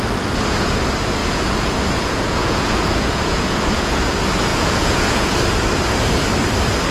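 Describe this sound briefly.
Rough sea surf breaking and washing over rocks, a steady, loud churning noise.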